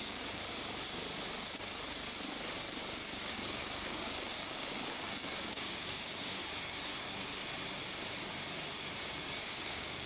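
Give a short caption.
MH-139 Grey Wolf helicopter running on the ground, its twin turboshaft engines and turning main rotor giving a steady rush with a thin high whine.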